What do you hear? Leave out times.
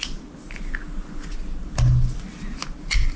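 Spoon handle being worked into a Favero Assioma power-meter pedal body to push out the old bearings: irregular small clicks, scrapes and knocks of metal against the pedal and bearings.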